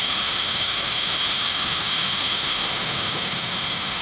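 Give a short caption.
Sawmill machinery running with a steady high-pitched hiss, with a few faint ticks.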